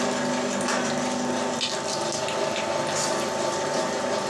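Electric meat grinder attachment on a stand mixer running steadily, its motor humming as raw chicken breast is fed through and minced, with a few short clicks along the way.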